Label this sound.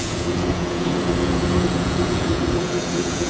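machine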